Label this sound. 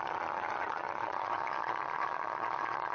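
air pump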